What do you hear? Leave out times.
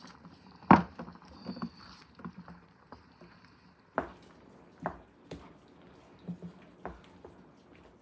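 A wooden spoon stirring a thick, creamy chicken pot pie filling in a skillet: wet stirring with scattered knocks of the spoon against the pan.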